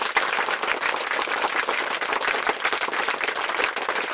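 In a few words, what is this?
applause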